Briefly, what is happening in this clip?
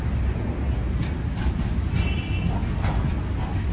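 Indian Railways goods train's wagons rolling slowly past: a steady low rumble of wheels on the rails.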